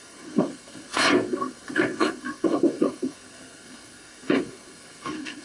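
A flat screwdriver prying and sliding under the plastic top cover of a Keurig K90 coffee maker to release its snap latches: scattered plastic clicks and scrapes, with one sharp snap about a second in and another click past the middle.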